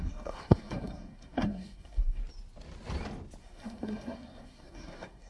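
Irregular knocks, clicks and rustling from arborists handling their kit and pulling on a hi-vis jacket, the sharpest knock about half a second in. A few faint high chirps come near the end.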